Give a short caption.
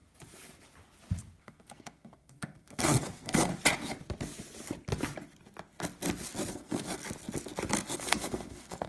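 A knife cutting through packing tape on a cardboard shipping box.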